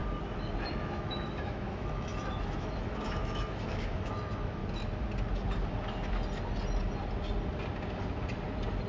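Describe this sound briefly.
Heavy demolition machinery working over concrete rubble: a steady diesel rumble with scattered clanks and knocks.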